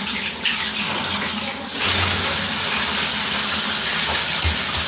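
Kitchen tap running steadily, with a couple of soft thumps near the end.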